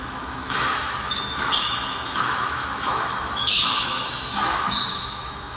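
A basketball dribbled on a hardwood gym floor, the bounces coming about once a second with an echo, and sneakers squeaking on the court several times in short high chirps.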